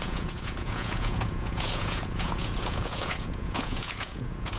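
Bible pages being leafed through: a run of quick paper rustles and flicks, with louder page turns about two seconds in and near the end.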